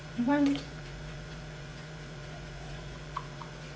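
Steady low electrical mains hum, with one short voice-like sound about half a second in and two faint ticks near the end.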